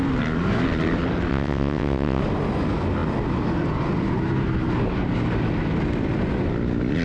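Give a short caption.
Motocross dirt bike engine heard from the rider's own bike, revving up and falling back again and again as it accelerates, shifts and rolls off the throttle around the track.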